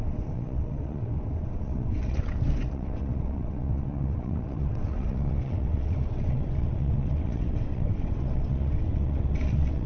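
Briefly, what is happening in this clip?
Car driving along a cracked asphalt road, heard from inside the cabin: a steady low rumble of engine and tyres, with a few brief knocks along the way.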